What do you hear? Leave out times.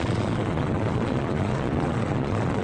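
Motorcycle engines running steadily at cruising speed, with heavy wind rush on the microphone.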